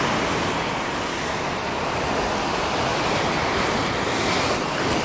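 Sea surf breaking and churning against shoreline rocks, a steady rush, with wind buffeting the microphone.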